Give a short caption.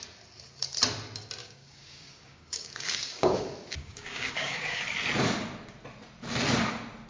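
A run of separate knocks and clicks with scraping in between: hands-on tile laying, with plastic self-levelling clips pushed under tile edges, a rubber mallet tapping tiles down and tile adhesive scraped off the edges.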